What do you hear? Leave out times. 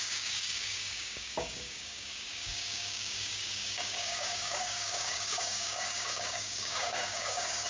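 Floc de Gascogne hitting a hot pan of caramelized melon balls to deglaze it.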